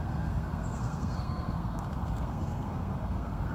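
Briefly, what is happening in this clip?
Outdoor park ambience.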